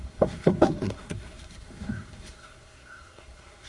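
Wooden boards knocking and clacking against each other as they are handled: several sharp knocks in the first second, a softer bump about two seconds in, then quiet handling.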